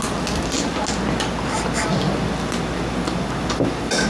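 Eating a seafood boil by hand: irregular small sharp clicks and cracks of crab-leg shell being broken and picked apart, the loudest two near the end.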